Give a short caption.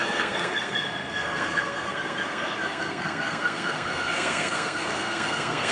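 Container freight train's loaded flat wagons rolling past at speed, a dense steady rumble and rattle.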